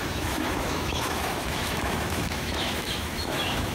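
Horse's hooves on the sand footing of an arena: a few soft, irregular hoofbeats as the horse slows to a walk.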